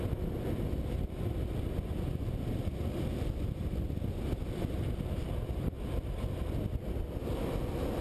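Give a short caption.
Street luge wheels rolling fast on smooth new asphalt, a steady road roar, with wind rushing over the camera microphone.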